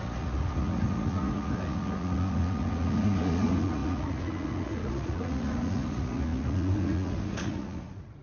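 Electric drive motors in an observatory dome running: a steady low hum with a whine that steps up and down in pitch. A click comes just before seven and a half seconds in; the motor stops soon after, leaving a fainter steady hum.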